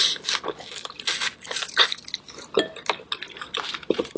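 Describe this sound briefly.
Close-miked eating sounds: shellfish shell, likely king crab legs, being cracked and peeled apart by hand, and the seafood meat being bitten and chewed, in a run of small clicks and cracks.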